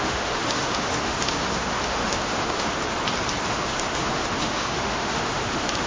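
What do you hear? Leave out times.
Steady rain: an even hiss with scattered sharp ticks of single drops.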